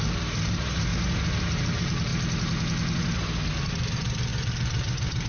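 Dodge Ram pickup's gasoline engine running steadily just after starting, fed from a jerry can through a temporary external fuel pump.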